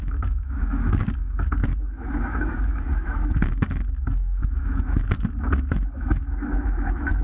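Water rushing and splashing along the hull of a rowing boat under way, with wind buffeting the microphone. Scattered knocks and clicks of the oars and rigging.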